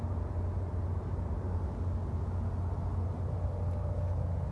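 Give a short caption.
Steady low rumble of road traffic, an even drone with no distinct events.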